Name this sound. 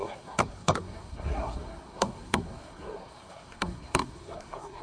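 hand drum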